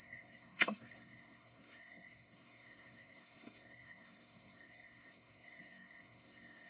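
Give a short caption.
Steady high-pitched insect chorus, like crickets or cicadas.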